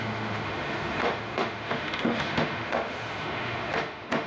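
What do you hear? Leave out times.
About ten sharp, irregularly spaced knocks and snaps as a car's interior door trim panel is pressed and tapped onto the door, its plastic retaining clips seating.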